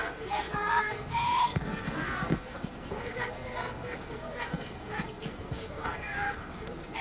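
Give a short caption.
High-pitched voices shouting and cheering in short calls.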